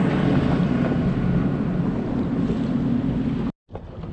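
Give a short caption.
A boat's motor running underway across choppy water, with wind buffeting the microphone.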